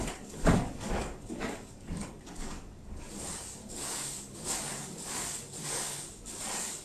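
Straw broom sweeping a floor in short scratchy strokes, about two a second, with a thump about half a second in.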